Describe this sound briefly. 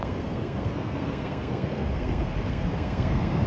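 Small waves washing at the water's edge, with wind blowing on the microphone.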